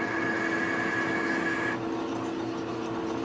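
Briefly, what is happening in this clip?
Metal lathe running steadily while a threading tool cuts an internal 14-threads-per-inch thread.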